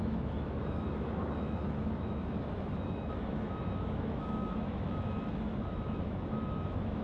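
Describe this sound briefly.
Steady outdoor rumble and hiss.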